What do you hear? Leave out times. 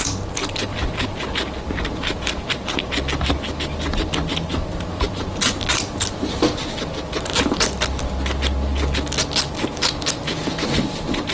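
Guinea pigs biting and chewing a slice of watermelon close up: irregular sharp crunching clicks of bites into the fruit.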